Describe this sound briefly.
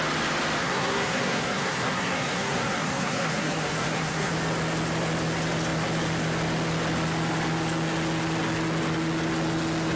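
Tractor-driven forage blower running at steady speed as chopped hay is fed in from a forage wagon and blown up the pipe into a silo, during silo filling. Loud and unchanging: a constant mechanical hum under a steady hiss of air and hay.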